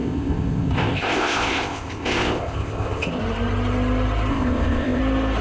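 Heavy diesel engines of a wheel loader and rear-loading garbage truck running. Two loud rushing, crashing noises come about one and two seconds in. After that the engine pitch rises and holds higher as it revs up.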